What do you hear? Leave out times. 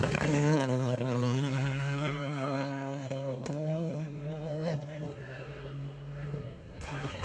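Toyota rally cars' engines revving hard on a hill-climb run, the note climbing and dropping again and again as they change gear.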